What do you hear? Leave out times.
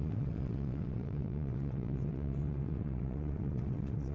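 Airliner cabin noise in flight: a loud, steady, low rush of engines and airflow, with a few faint clicks now and then.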